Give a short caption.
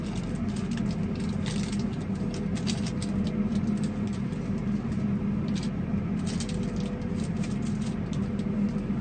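Tractor engine running steadily, heard from inside the cab.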